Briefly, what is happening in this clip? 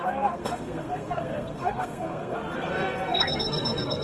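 Spectators talking among themselves by the pitch.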